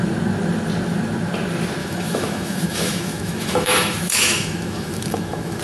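Two sharp clatters of kitchenware, a dish or utensil knocked against a pot, about half a second apart near the middle, the second ringing briefly, over a low steady kitchen hum.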